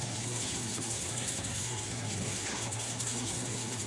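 1970 Dodge Charger R/T's 440 V8 idling steadily through Flowmaster dual exhaust.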